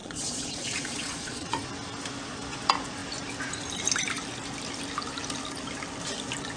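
Water pouring from a plastic jug into a ceramic bowl, a steady trickle with a few light clinks.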